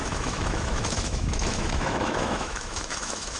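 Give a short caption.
Mountain bike riding fast down a rocky trail: tyres crunching over loose stones and the bike rattling with many sharp clicks and knocks, over a steady low rumble of wind on the microphone.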